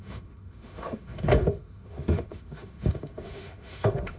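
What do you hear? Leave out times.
Hands handling a PVC sump discharge pipe and the sump basin lid.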